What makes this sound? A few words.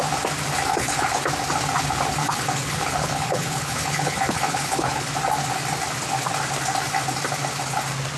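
rain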